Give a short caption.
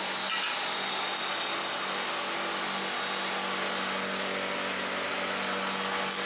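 Steady whirr and hum of a motor-driven fan running beside a charcoal kebab grill.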